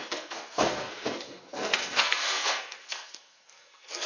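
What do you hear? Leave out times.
Handling noises of a sheet-steel wheel arch repair panel being moved about on a wooden workbench: irregular rustling and scraping with a few dull knocks.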